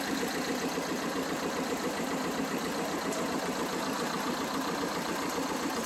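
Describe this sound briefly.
Vladimirec T25A1 tractor's two-cylinder air-cooled diesel idling steadily, with the loping two-cylinder beat that makes it sound like an old John Deere.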